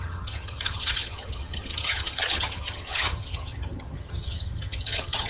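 Topps Allen & Ginter trading cards being handled and flipped through by hand: a run of short papery rustles and snaps of card stock, the loudest a little after two and three seconds in.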